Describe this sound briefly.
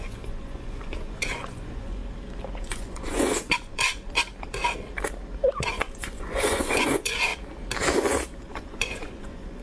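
Close-miked eating of black-bean-sauce noodles (zhajiangmian) with eggs.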